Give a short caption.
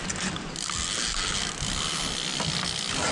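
Fishing reel being cranked.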